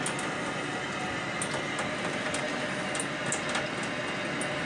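Thin stream of water from a kitchen faucet running steadily into a stainless steel sink, with scattered faint ticks and splashes.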